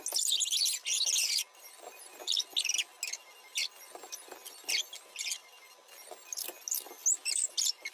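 Intermittent light rustling, clicks and small squeaks, with a longer crackly rustle in the first two seconds.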